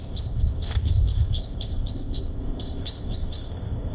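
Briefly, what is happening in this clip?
Birds chirping in the background.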